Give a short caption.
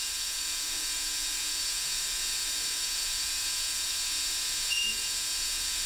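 Steady high-pitched hiss.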